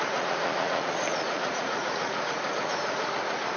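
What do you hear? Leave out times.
Steady rushing noise of wind and choppy sea water, under a low even hum of a boat engine running.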